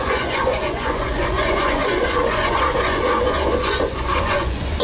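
Steel ladle stirring and scraping a thick spice paste as it fries in a steel pot, in repeated strokes against the pot.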